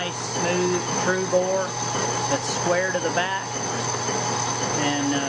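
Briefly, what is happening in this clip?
Metal lathe boring a cast iron part with a homemade boring bar tipped with carbide from a broken end mill, the machine running steadily with a constant high whine.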